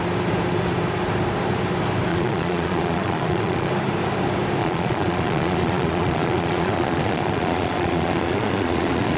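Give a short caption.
1967 Century Arabian wooden runabout's inboard engine running at speed, over the rush of its hull and spray.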